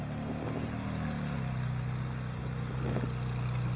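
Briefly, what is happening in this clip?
SoloWheel Glide3 (InMotion V8) electric unicycle riding.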